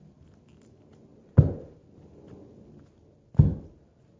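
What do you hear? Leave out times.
A homemade fingerboard knocking against carpet as it is worked with the fingers.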